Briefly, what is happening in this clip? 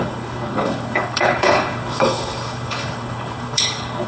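Steel balancer shaft being slid into the freshly bushed bore of a Kubota diesel engine block, with irregular metal-on-metal clinks and taps that ring briefly.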